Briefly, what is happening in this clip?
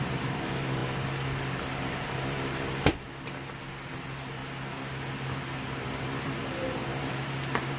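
Scissors snipping through the plastic strapping and wrap of a clothing bale.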